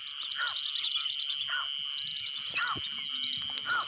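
Night-time insect chorus over rice fields: a steady high buzz and fast chirping, with a short call repeating about once a second.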